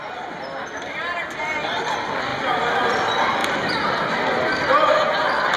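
A basketball dribbled on a gym floor amid the overlapping voices of spectators, the crowd noise growing louder about one and a half seconds in.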